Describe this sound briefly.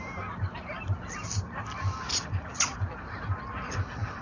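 A flock of greylag geese honking, many short calls overlapping and repeating, some loud and close.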